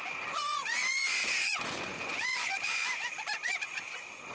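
Two young women screaming and shrieking with laughter in a string of short, high, wavering cries, with wind rushing over the microphone. There is a gust of wind noise about two seconds in.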